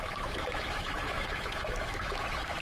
Serra Preta, BA, Brasil - Águas correntes do Rio Paratigi
Som da correnteza do Rio Paratigi, localizado no município de Serra Preta-Ba a cerca de três Km do Distrito de Bravo.
O Rio paratigi é bastante utilizado pelos moradores da região para atividades de lazer nos períodos de chuva. o som foi captado com um gravador tascam com o microfone direcional como atividade da disciplina de SONORIZAÇÃO do curso de CINEMA E AUDIOVISUAL da UFRB.